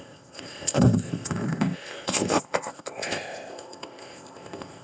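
Metal clinks and rattles of a two-jaw puller being handled on a rusty V-belt pulley as it slides off the engine shaft, with louder knocks about a second in and again around two and a half seconds.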